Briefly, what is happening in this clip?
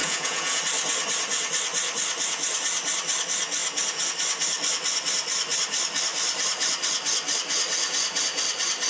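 A 1-3/8 inch Forstner bit boring into a spinning cherry blank on a wood lathe: a steady, grinding cut.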